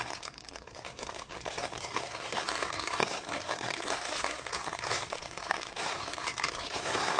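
Clear plastic bag crinkling continuously as the squishy toy sealed inside it is gripped and turned in the hands, getting louder about two and a half seconds in.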